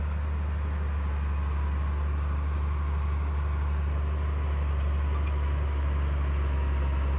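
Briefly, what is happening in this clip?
Komatsu D60P bulldozer's diesel engine running steadily: a loud, even low drone with a thin steady high tone over it, holding constant throughout.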